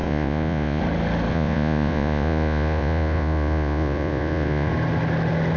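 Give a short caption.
BMW R1200GS's boxer-twin engine running under way, its pitch rising and falling again and again as it revs and changes gear.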